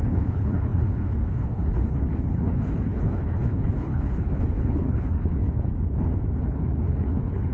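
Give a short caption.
Wind buffeting the microphone.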